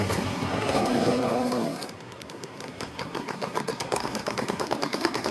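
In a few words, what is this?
moving walkway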